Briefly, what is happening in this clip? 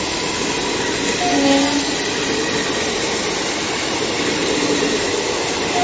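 Indian Railways express passenger coaches rushing past at speed: a steady rumble and rattle of wheels on the track.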